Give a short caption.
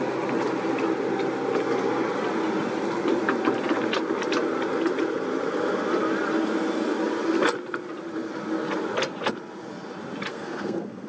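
Komatsu PC78US mini excavator's diesel engine running under load as it digs, with a few sharp knocks from the bucket and boom.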